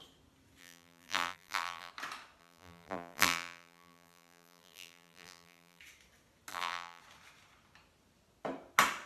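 Raw eggs cracked one after another on the rim of a bowl: sharp shell taps, often two close together, every couple of seconds.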